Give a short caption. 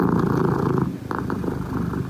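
Domestic cat purring steadily.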